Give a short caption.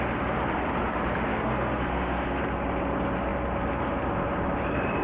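Steady noise of a fishing boat at sea: the engine running low under water washing along the hull.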